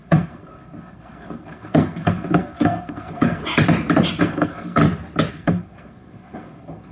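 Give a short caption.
A spoon stirring slime in a bowl, knocking and scraping against the bowl's side.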